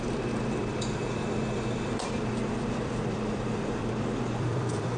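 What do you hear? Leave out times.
Steady low hum of kitchen machinery, with a few sharp clicks and taps from the spatula and steel mixing bowl while thick cake batter is scraped and poured into paper-lined cake tins.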